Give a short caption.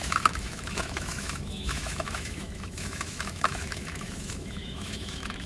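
Wet, gritty sand clumps crumbling and squishing between hands in a bucket of water, with sloshing and many short, scattered crunchy crackles.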